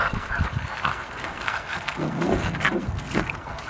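Dog making short, irregular vocal sounds, with a brief pitched call about two seconds in.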